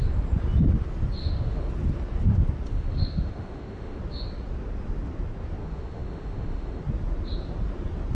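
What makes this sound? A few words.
bird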